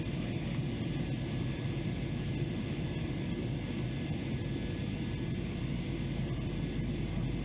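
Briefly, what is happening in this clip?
Steady cabin noise of a Boeing 737-800 in flight, heard from a seat over the wing: its CFM56 turbofan engines and the rushing air make an even low rumble, with a faint steady hum on top.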